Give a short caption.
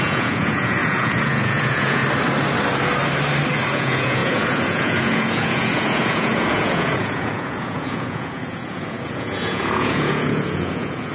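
Road traffic going past, its engine noise swelling and fading as vehicles pass.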